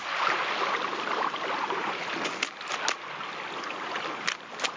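Running stream water, a steady rushing and gurgling, with a few scattered sharp clicks over it.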